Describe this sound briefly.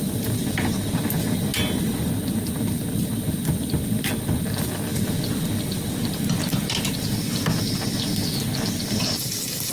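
Chorizo slices sizzling in oil in a copper frying pan.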